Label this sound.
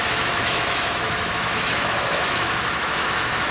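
rain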